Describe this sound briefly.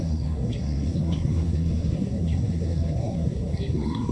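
Outdoor ambience: a steady low rumble with many short bird chirps scattered throughout, and a few faint whistle-like calls.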